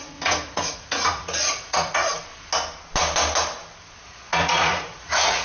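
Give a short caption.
Metal ladle stirring and scraping chopped onions around a metal kadai in quick repeated strokes, with the sizzle of the onions frying in oil.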